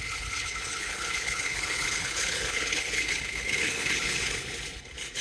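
Rapid mechanical ratcheting and clicking, steady for about five seconds and dying away near the end.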